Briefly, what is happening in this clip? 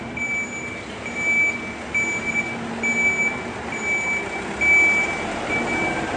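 Volvo FE 300 recycling truck.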